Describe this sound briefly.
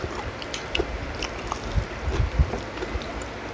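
Eating sounds at a table.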